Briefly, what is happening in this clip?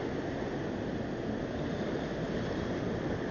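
Small sea waves washing in over a rocky shore of dark lava boulders, splashing and foaming between the rocks over a steady surf rush.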